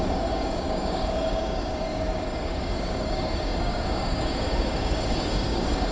Brussels, Métro Louise and further.